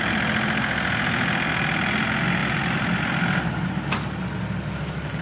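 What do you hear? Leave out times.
Yanmar EF393T 39-horsepower tractor's diesel engine running steadily as the tractor pushes and levels soil with its front blade.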